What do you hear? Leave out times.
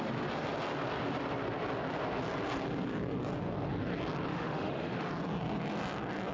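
Twin GE F110 turbofans of a Boeing F-15QA fighter jet in display flight, a loud, continuous jet roar.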